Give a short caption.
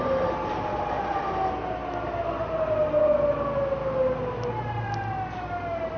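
Tokyu 9000 series electric train's GTO VVVF inverter and traction motors whining, heard inside the carriage.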